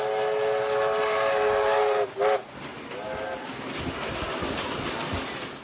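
A steam locomotive whistle blows one long blast of a little over two seconds, then a short toot and a fainter, shorter blast, over the steady rumble of steam trains running side by side at speed. The sound drops off abruptly near the end.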